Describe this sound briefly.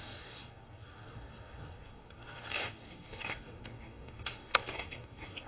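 Close-miked eating of a breaded fried chicken finger.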